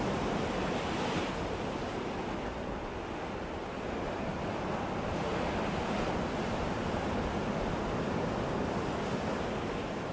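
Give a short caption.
Ocean surf breaking and washing on the shore.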